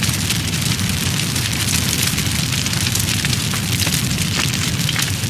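Fire burning: a steady low rush of flames with irregular crackles and pops throughout, two sharper pops about three and four and a half seconds in.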